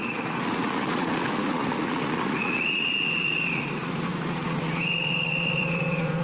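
Long, steady whistle blasts repeated about every two seconds, four in all, over the rumble of car tyres on cobblestones; a steady low drone joins about two and a half seconds in.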